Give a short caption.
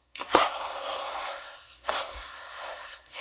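A hand garden tool raking and stirring moist crushed lump charcoal in a plastic tub: a series of gritty, crunching scrapes.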